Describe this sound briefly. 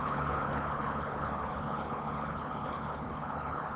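Late-summer insect chorus in a marsh: a steady, high, continuous trilling.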